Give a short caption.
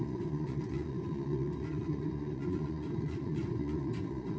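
Propane forge burner running with a steady rumble, with faint scattered ticks and crackles over it.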